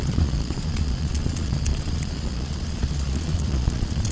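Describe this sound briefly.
Campfire crackling: scattered sharp pops and snaps over a steady low rumble.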